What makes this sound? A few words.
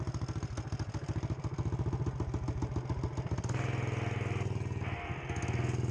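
mini bike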